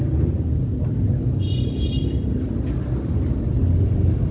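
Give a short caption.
An engine idling: a steady low rumble.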